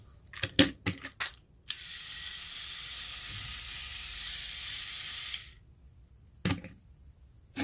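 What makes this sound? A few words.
toy train motor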